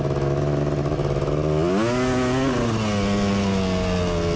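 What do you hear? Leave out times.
Honda TRX250R ATV's two-stroke single-cylinder engine running under way. The revs rise and fall back several times as the throttle is worked.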